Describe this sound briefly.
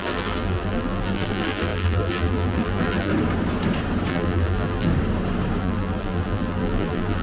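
Hyundai 290LC crawler excavator's diesel engine running steadily under load as it digs demolition rubble.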